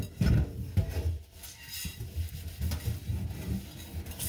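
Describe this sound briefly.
Metal frying pan being washed in a stainless steel sink: irregular clanks and scraping as the pan is handled against the sink.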